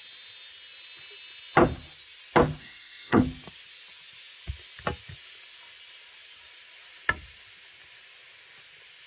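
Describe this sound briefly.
Sledgehammer blows on timber, driving a wooden crossbeam into the mortise of a house-frame post. Sharp knocks come in groups.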